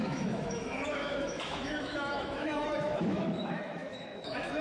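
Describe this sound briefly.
Handball match sounds in a large sports hall: a handball bouncing on the court floor, shoes squeaking, and players and spectators shouting, all with the hall's echo.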